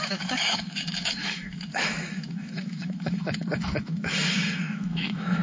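A chair sliding and scraping across ice, with scattered knocks and clicks and a longer scrape about four seconds in, over a steady low hum.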